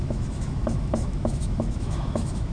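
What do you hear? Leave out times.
Dry-erase marker writing on a whiteboard.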